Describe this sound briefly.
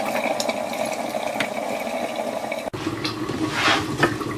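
Wooden spoon stirring thick mashed potato in a stainless-steel pot, with many quick light knocks and scrapes of the spoon against the pot's sides.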